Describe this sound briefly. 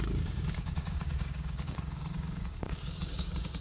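Kawasaki KX450F motocross bike's single-cylinder four-stroke engine revving up and down repeatedly as it is ridden around a dirt track.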